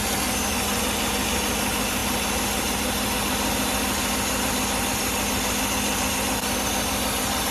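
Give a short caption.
Mercedes 420SEL's 4.2-litre V8 idling steadily, as the owner troubleshoots a misfire on this KE-Jetronic engine. The idle is a little louder.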